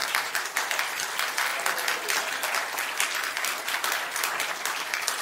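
Congregation applauding: many hands clapping in a dense, steady patter.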